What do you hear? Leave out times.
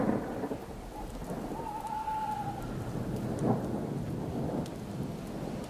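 Thunderstorm.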